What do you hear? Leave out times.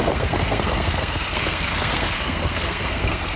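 Heavy dump truck diesel engines running with a deep, steady rumble while a raised bed tips out a load of soil and rock.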